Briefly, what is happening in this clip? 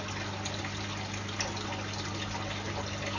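Aquarium water bubbling and trickling from the tank's aeration and filtration, steady, with a small patter of drips, over a steady low hum from a pump.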